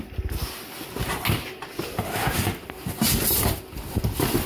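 Irregular knocks, taps and rustles of handling, with a few sharper knocks about one and a half seconds in and again past three seconds.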